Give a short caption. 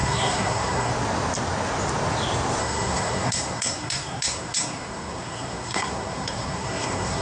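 Hammer striking a steel rod used as a drift, driving the remains of the old wooden handle out of a sledgehammer head.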